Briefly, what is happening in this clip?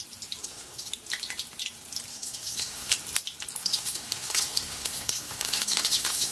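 Gram-flour-battered cauliflower pakoras deep-frying in oil in a karai, a steady sizzle with dense crackling. The oil is kept on a very low flame so the raw cauliflower cooks through before the outside browns.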